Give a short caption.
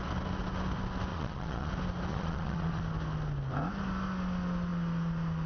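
A car's engine driven hard, heard onboard.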